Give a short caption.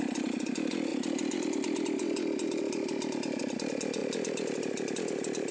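Husqvarna 372 XP two-stroke chainsaw running loud and continuously, its pitch wandering slowly.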